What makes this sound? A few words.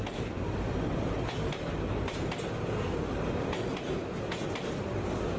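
freight train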